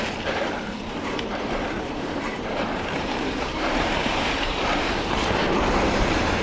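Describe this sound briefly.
Mountain bike rolling down a dirt and gravel trail: the knobby tyres hissing and crunching over the ground, scattered rattles and knocks from the bike over bumps, and wind buffeting the microphone, growing louder as the bike gathers speed.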